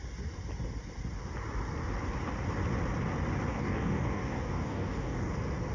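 Wind buffeting the microphone in a low rumble that swells and grows louder from about one and a half seconds in, then eases slightly near the end.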